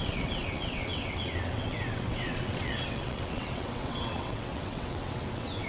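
A songbird singing a quick run of downward-slurred whistled notes, about three a second, then a few scattered chirps later, over a steady background of outdoor noise.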